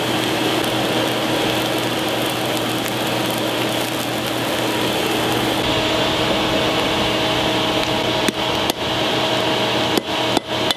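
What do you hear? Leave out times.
Charcoal forge blown by a shop vacuum used as an air blower: a steady rushing hiss with a low hum and occasional crackles.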